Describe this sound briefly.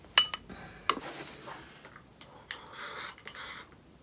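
Someone eating at a table: chewing and chopsticks knocking against dishes, with scattered small clinks.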